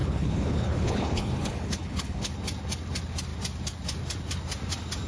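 1903 George Richards veteran car's engine running steadily as the car drives along, heard from aboard. From a little past half a second in, a regular ticking comes in at about three to four a second.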